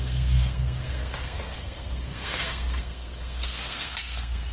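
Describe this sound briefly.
Outdoor ambience.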